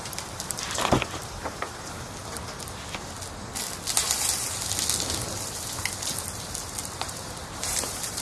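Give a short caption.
Soft crackling: a steady hiss with scattered small crackles and ticks and a few louder pops.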